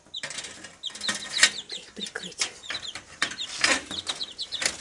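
A brood of mini-leghorn chicks peeping: many short, high, downward-sliding peeps overlapping at an irregular rate, with a few sharp taps and rustles among them.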